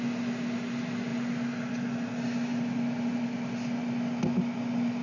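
A steady low hum over a faint hiss, with two quick light taps close together about four seconds in.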